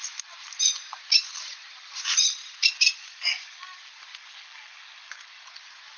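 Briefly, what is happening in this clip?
Masked lapwing calling.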